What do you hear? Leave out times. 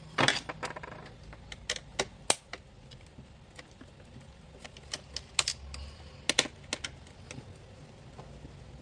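Irregular small clicks and ticks of hands and a tool working screws loose from the ELCB circuit board inside a plastic water-heater casing, a few clicks louder than the rest, over a faint low steady hum.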